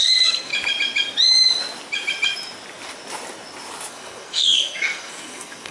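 Wild birds singing in the forest: several short whistled phrases in the first couple of seconds, then a falling call near five seconds. A single sharp click near the end.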